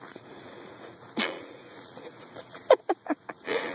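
A puppy tussling with its leash and a plush toy: short huffs and scuffles, with a quick run of clicks about three seconds in.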